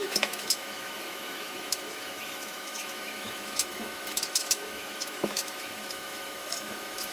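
A white marker scratching and tapping on sheet steel as an outline is traced along a steel ruler: short, irregular scrapes and light clicks over a steady background hiss.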